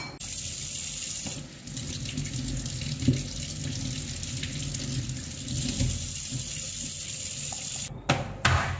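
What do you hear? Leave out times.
A cleaver chopping onion on a plastic cutting board, irregular knocks of the blade on the board.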